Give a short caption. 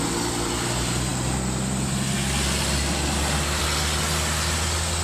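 Steady insect chirring, crickets or similar, with a motor vehicle passing.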